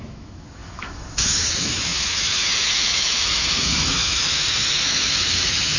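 Craftsman compressed-air paint spray gun hissing as it sprays a light dust coat of paint. The spray starts abruptly about one and a half seconds in and then holds steady.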